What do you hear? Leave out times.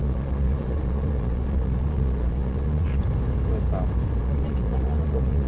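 Steady low rumble of wind and road noise from riding in the open back of a car moving at freeway speed.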